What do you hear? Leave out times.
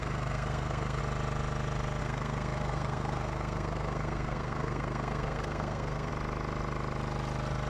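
An engine idling steadily, its even note unchanged throughout.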